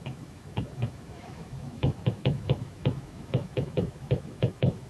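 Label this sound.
stylus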